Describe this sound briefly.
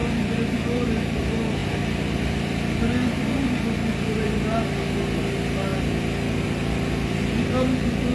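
Indistinct voices of people praying aloud over a steady low hum.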